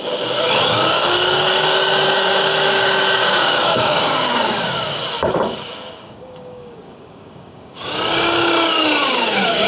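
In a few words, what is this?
electric drill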